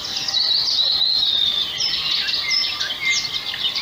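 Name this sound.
frog and birds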